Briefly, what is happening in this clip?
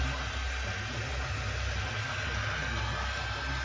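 Roborock S6 robot vacuum running while mopping: a steady hiss of its suction fan with a low hum and a faint, high, steady whine.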